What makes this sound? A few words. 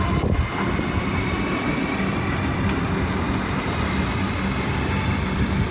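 traffic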